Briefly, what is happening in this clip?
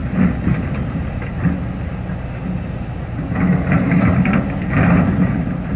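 Engine of a sand-excavating machine running steadily.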